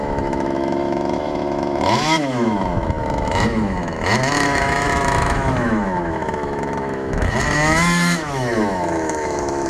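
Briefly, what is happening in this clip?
29cc reed-valve two-stroke engine of a large-scale HPI Baja RC car, running and revving up and dropping back repeatedly between stretches of steadier running.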